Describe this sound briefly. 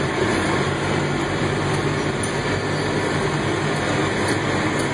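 John Deere tractor's diesel engine running steadily, heard from inside the cab.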